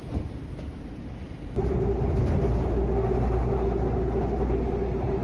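Low street rumble, then about one and a half seconds in it cuts to the inside of a Seoul subway Line 2 train running across a bridge: a louder steady rumble with a steady mid-pitched whine.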